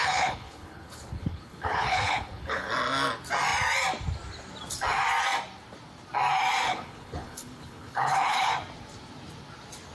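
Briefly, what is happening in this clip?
Chickens calling.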